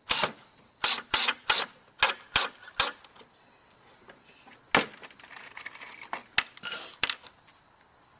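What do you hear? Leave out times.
Cordless drill driving screws into 2x4 lumber.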